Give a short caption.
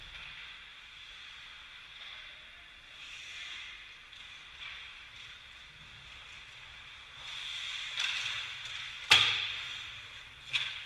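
Ice hockey play: skate blades scraping on the ice, with sharp cracks of stick, puck and boards.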